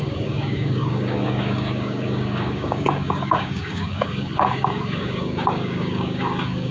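Hands picking pieces of fruit out of a bowl: a few light clicks and taps, the sharpest about three and a half and four and a half seconds in, over a steady low hum.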